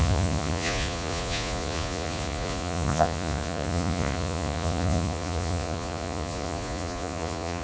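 Pork rib and white radish soup simmering in a pot, with a few sharp clicks and soft plops as cubes of white radish are put into the broth by hand. The loudest click comes about three seconds in. A low hum fades out about five and a half seconds in.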